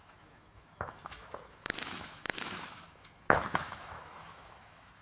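Shotgun shots on a clay-target range, heard faintly: four reports spread over about three seconds, each with a short echoing tail, the loudest about three and a half seconds in.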